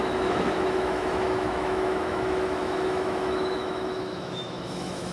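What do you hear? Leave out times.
Electric train running on the rails through the station, a dense rumble with a steady whine.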